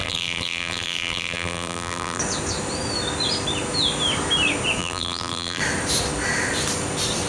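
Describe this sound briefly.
Birds chirping and calling.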